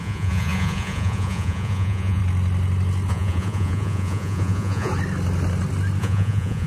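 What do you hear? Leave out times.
Komatsu D20A bulldozer's diesel engine running steadily and loud.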